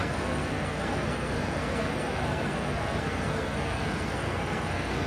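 Steady mechanical drone of machinery running at a parked airliner, holding an even level throughout.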